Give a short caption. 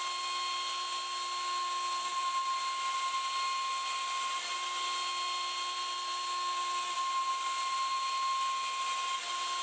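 CNC router spindle running with a steady high-pitched whine as a 1/4-inch end mill roughs out a pocket in aspen, 0.100 inch deep at 150 inches per minute.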